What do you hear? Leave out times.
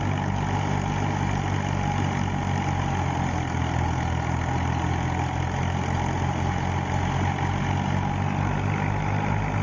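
A 1978 Fiat 480 tractor's three-cylinder diesel running steadily under load, driving a wheat thresher through its PTO, with the thresher's drum and fan whirring along.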